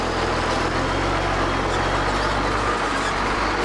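Container tractor-trailer driving slowly, its diesel engine running with a steady low note under road and tyre noise.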